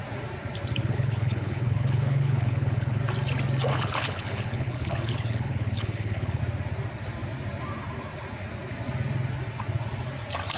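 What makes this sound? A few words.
water splashing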